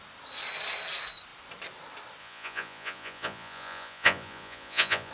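Cordless drill-driver spinning a screw into the smoker's sheet-metal door in one run of about a second, with a steady high motor whine. It is followed by scattered clicks and knocks, the loudest a sharp click just before four and a half seconds in, and a brief second burst from the driver.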